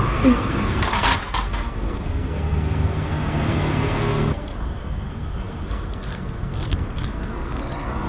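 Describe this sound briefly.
Light clinks of metal cutlery and tableware against a ceramic bowl and wooden table, a few scattered clicks over a steady low background hum.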